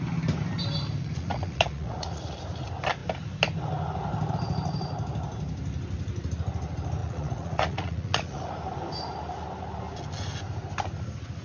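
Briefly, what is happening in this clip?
A steady low motor hum runs throughout, with scattered sharp clicks and taps as a palette knife and scraper work the cake on its turntable.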